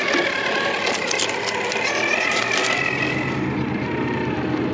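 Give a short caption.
Small RC crawler's brushless electric motor and geartrain whining, rising and falling in pitch with the throttle, with sharp clicks and crunches of its tyres on rock.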